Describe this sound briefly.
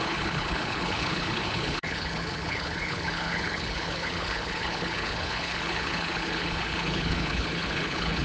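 Motorcycle engine running steadily while riding.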